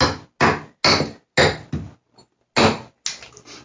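Hatchet chopping into an American sycamore spoon blank held on a wooden chopping stump, thinning it out: a run of sharp chops about two a second, a short pause, one last chop near three seconds in, then a few light knocks.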